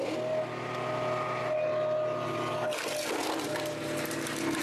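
Wolfe Ridge 35 HO log splitter running, its hydraulic ram driving an ash round through the wedge. About three seconds in the wood cracks apart and the engine note sags under the load, then picks back up.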